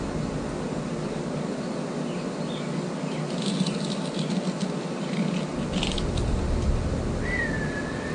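Fillet knife cutting into an Atlantic bonito: faint slicing and scraping with a few light clicks over a steady background hiss. Near the end a single high, drawn-out whistled note sounds for about a second and a half.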